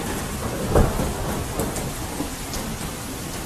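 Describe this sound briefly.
Steady rain with rolling thunder, a continuous low rumble under the patter of the rain.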